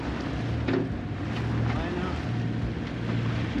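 Wind on the microphone and water washing past the hull of a sailboat under way in light air, an even hiss with a steady low hum beneath it. Two short knocks, one near the start and one about a second in.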